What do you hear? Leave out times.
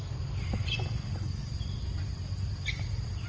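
Steady high drone of forest insects, with a low rumble underneath and a few short chirps and clicks scattered through.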